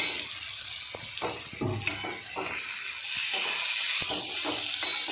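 Thin-cut potato sticks sizzling steadily as they fry in hot oil in a metal wok on full flame, with a metal spatula scraping and knocking against the pan as they are stirred; the loudest knocks come at the start and about two seconds in.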